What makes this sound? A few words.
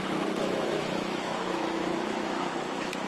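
ambient noise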